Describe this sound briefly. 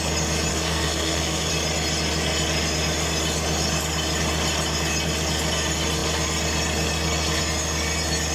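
Truck-mounted borehole drilling rig running steadily, its engine and compressor giving a constant low drone. Over it is the hiss of water and cuttings being blown up out of the borehole around the drill pipe.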